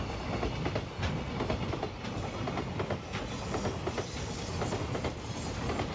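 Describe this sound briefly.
A JR Freight EF210 'Momotaro' electric locomotive hauling a long train of container wagons passes without stopping, its wheels clattering steadily over the rail joints.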